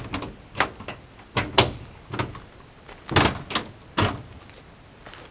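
Hinged door of a bus's underbody propane-locker compartment being shut and latched: a string of sharp clanks and clicks, the loudest at the very start, then several smaller knocks spread over about four seconds.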